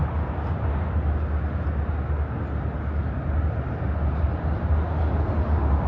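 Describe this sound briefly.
Steady outdoor urban ambience: a continuous low rumble like distant traffic under a broad, even hiss, with a few faint ticks.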